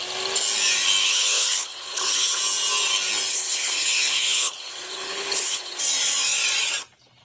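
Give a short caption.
Angle grinder with an abrasive flap disc grinding a steel blade.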